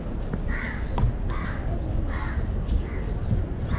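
A bird giving a run of about five short calls, one roughly every 0.7 seconds, over outdoor background noise.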